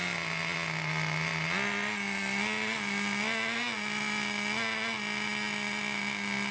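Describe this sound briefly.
Small nitro engine of a radio-controlled monster truck running steadily while its carburettor is adjusted with a screwdriver.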